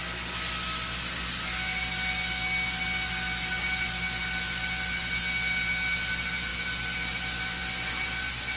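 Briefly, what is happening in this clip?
Multi-spindle textile yarn machine running.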